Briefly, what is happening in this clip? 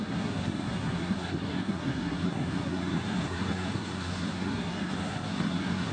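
John Deere 9520 tractor's 12.5-litre diesel engine running steadily.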